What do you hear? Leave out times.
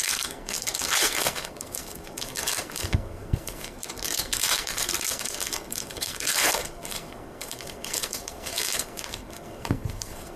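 Foil trading-card pack wrappers being torn open and crinkled, in irregular bursts.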